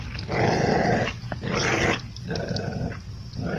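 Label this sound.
dog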